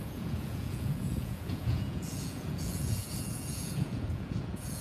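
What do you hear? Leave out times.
Freight train's autorack cars rolling past: a steady rumble of steel wheels on rail.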